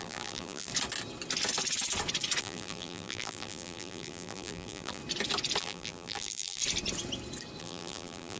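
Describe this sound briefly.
A flock of European goldfinches twittering at a seed feeder.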